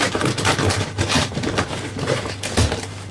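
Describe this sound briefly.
A cardboard shipping box being opened with scissors.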